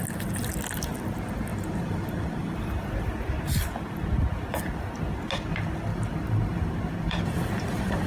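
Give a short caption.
Green curry simmering and bubbling in a stainless steel pot as a wooden spoon stirs it.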